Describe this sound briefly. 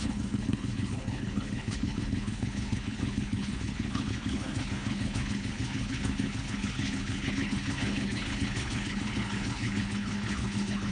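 Ducati 848 Evo's L-twin engine idling steadily, with a rapid pulsing exhaust beat.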